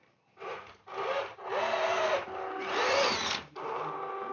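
Electric drive motors and plastic tracks of an SG1203 (Ripsaw-style) RC tank whining in several short bursts as it is driven and turned, the whine rising and falling in pitch with the throttle.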